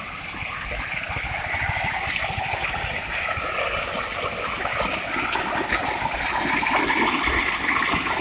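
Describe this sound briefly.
Water fountain with many jets splashing into its basin.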